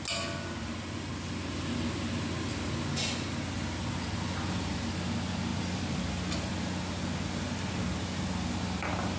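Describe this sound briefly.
A steady low mechanical hum, with sharp metallic clinks and taps of hands against a steel plate while dough is kneaded.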